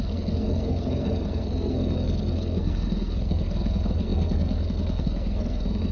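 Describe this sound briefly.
Small boat's outboard motor running steadily at slow trolling speed, a low drone with a thin steady high whine above it.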